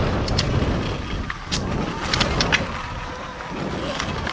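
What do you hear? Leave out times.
Electric dirt bike riding a gravel trail: wind noise on the microphone over tyre and chassis rattle.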